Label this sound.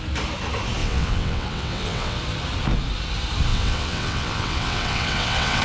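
car engine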